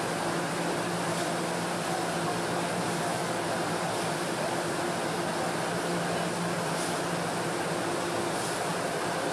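Steady hum of a Puyuma (TEMU2000) electric train standing at the platform, its onboard equipment such as air conditioning and cooling fans running, with a low drone under an even rushing noise.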